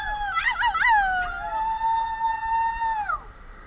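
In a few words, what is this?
howling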